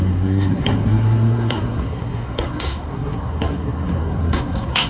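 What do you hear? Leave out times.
Eating by hand at a plastic-covered plate of rice and chicken.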